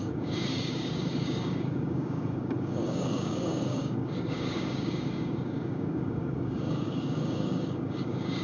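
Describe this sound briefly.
A person breathing heavily close to the microphone.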